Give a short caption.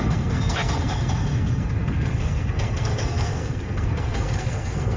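Freight flatcars rolling past close by: a steady low rumble of steel wheels on rail, with irregular clacks throughout.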